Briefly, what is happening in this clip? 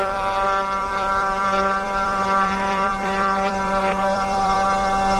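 A 500 W spindle on a 3018 desktop CNC router running at speed.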